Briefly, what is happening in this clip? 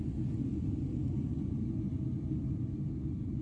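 Airbus A350 cabin noise heard from a window seat: a loud, steady low rumble of the Rolls-Royce Trent XWB engines and the airflow over the fuselage in flight.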